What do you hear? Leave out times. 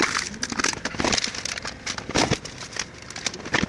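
Irregular light clicks, knocks and rustling of hard plastic parts being handled: filament spools and roller tubes being taken out of a clear plastic storage box and set down on a cutting mat.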